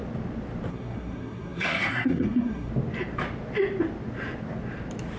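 A sudden rustle about one and a half seconds in, then two short, soft chuckle-like vocal sounds and a few light clicks, over a steady low hum.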